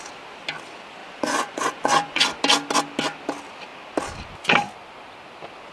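A stainless steel mixing bowl handled on a wooden table: a quick run of short rubbing, scraping strokes with a faint metallic ring, then one loud knock a little before the end as it is set down.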